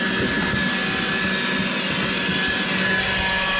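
Cordless stick vacuum cleaner running steadily with a high whine as its floor nozzle is worked over the carpeted floor of a van cab. It switches off right at the end.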